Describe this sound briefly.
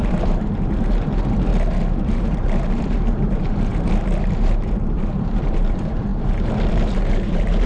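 Wind buffeting the microphone during a bicycle ride, a steady low rumble.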